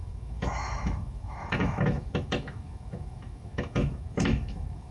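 Socket wrench with an 11 mm socket tightening the rear glass hinge nuts on a Ford Escape liftgate. The ratchet clicks and knocks irregularly, with two louder sharp clicks near the end.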